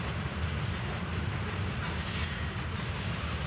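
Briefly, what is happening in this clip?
A freight train rolling past.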